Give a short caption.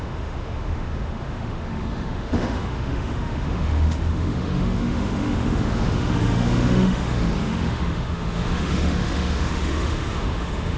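Street traffic: a steady low rumble of motor vehicles.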